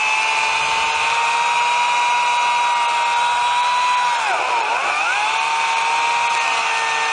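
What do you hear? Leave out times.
Two-stroke chainsaw running at high revs while cutting into a thick pine trunk. Its pitch sags and dips several times as the chain bogs down under load, showing the saw struggling to cut the pine.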